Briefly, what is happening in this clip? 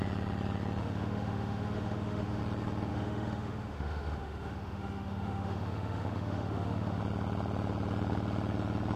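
Harley-Davidson V-twin motorcycle engine running under load on a steep mountain climb.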